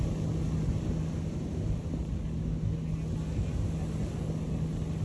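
Wind buffeting the microphone, with a steady low drone from a small motorboat's engine running past.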